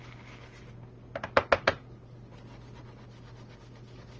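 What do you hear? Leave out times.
Paintbrush rubbing in small circles over gold leaf flakes stuck to card, a soft scratchy brushing.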